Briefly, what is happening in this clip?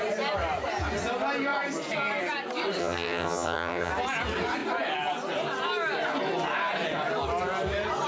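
Many people talking at once, indistinct party chatter and laughter in a room, with short low thuds now and then.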